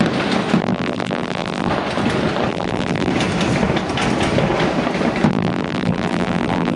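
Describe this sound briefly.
Aerial fireworks display: a continuous barrage of shells bursting, with many bangs and crackles overlapping in quick succession and no break.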